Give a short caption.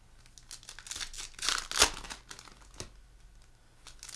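Foil trading-card packs (Panini Prizm retail packs) being torn open one after another.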